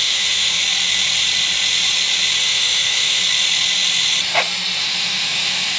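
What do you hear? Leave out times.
Snap-on pneumatic vacuum brake bleeder hissing as compressed air runs through it, drawing brake fluid and air out of a rear Brembo caliper's bleed valve. A few clicks and a short burst of air come first.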